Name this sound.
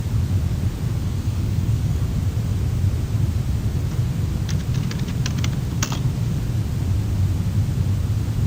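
computer keyboard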